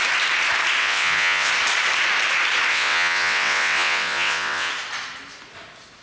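Audience applauding, a steady clapping that dies away about four and a half to five and a half seconds in.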